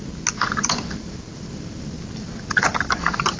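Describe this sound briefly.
Typing on a computer keyboard.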